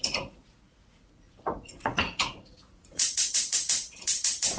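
A gas range burner's spark igniter clicking rapidly, about seven clicks a second for under two seconds, as the burner is lit under the pot. A few soft knocks of handling come before it.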